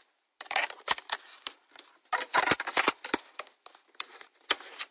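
Handling noise: a rapid string of sharp clicks, knocks and scraping rustles as a fog lamp mounting bracket is grabbed and fitted by hand behind the bumper, close to the microphone. It is sparse at first and becomes a dense clatter about half a second in.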